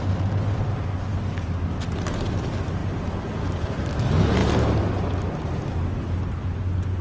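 Street traffic with wind on the microphone: a steady low engine hum, and a vehicle passing by about four and a half seconds in.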